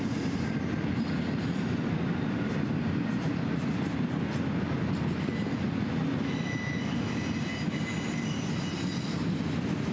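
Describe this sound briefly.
Auto-rack freight cars rolling past: a steady rumble of steel wheels on the rails.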